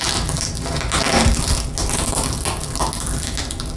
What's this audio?
Sound effects > Objects / House appliances
Crunching leaf 02
Stereo recording of small leaf being squished by hand. Reverb added